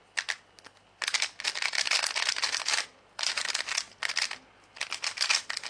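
Plastic 3x3 speedcube being turned fast by hand: runs of quick clicking, clacking layer turns, broken by brief pauses about 2.5 and 4.5 seconds in. The cube has just been lubed and is being broken in.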